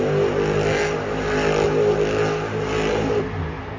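Monster truck engine running hard at high revs as the truck drives across a dirt arena. The engine note holds fairly steady, then eases off a little past three seconds in.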